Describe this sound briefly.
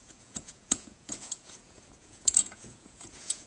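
Metal antenna-mount bracket and mast pieces handled by hand: irregular clicks, clinks and light rattles.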